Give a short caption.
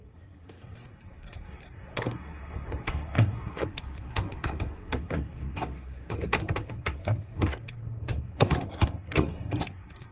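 Rapid small metallic clicks and rattles of a bolt, lock washer and steel mounting plate being worked by hand into an L-track stud fitting on aluminium track.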